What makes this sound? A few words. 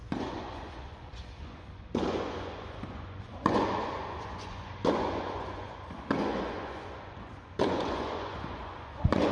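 tennis ball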